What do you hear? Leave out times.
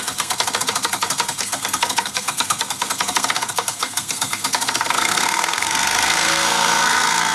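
Mamod SE3 twin-cylinder toy steam engine running under steam with its throttle partly opened.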